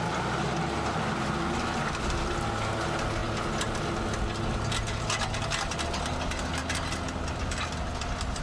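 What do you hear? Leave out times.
John Deere 6140R tractor's six-cylinder diesel engine running under load while pulling a tine cultivator through dry soil.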